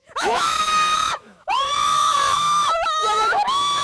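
A woman screaming in fright: two long, high, sustained shrieks, then shorter overlapping screams near the end.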